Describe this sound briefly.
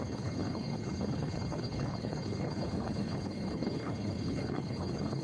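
Brushless electric motor and pusher propeller of a Mini Talon FPV plane whining steadily in flight, over heavy wind rush on the onboard camera's microphone.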